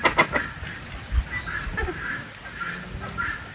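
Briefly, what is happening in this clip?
Waterfowl calling in a farmyard.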